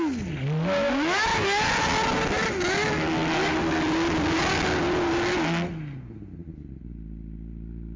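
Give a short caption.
A combustion engine revved hard several times, its pitch sweeping up and falling back with lower running between.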